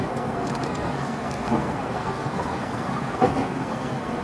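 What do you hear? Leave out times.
Running sound heard inside a JR Central 373 series electric motor car.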